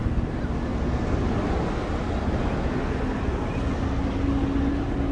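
Steady wind and harbour water noise with a low rumble from a two-masted schooner motoring past with its sails furled. A faint hum comes and goes around the middle of the clip.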